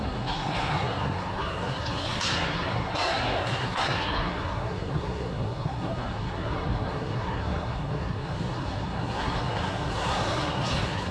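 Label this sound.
ice skates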